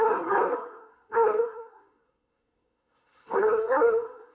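Dog barking in short loud bursts: a quick run of barks, a pause of about a second and a half, then two more barks.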